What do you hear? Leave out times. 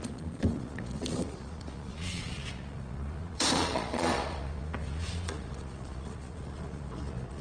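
Wooden handscrew clamps being unscrewed and pulled off the coaming, and a chisel knocking loose small wooden blocks glued on with cured epoxy: scattered wooden knocks, clunks and scraping clicks.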